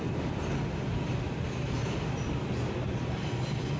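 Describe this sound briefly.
Inside an R142 subway car running between stations: a steady rumble of the wheels and running gear.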